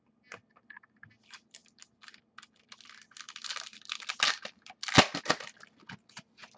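Foil trading-card pack wrapper crinkling as it is handled and opened, along with clicks of cards and a plastic card holder being handled. Scattered clicks at first give way to dense crackling from about three seconds in, loudest a little past five seconds.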